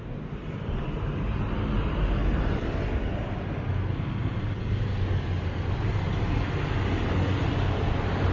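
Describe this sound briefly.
Road traffic on a city street: vehicles passing.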